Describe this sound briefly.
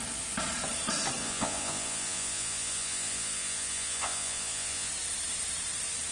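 Sticker labeling machine running.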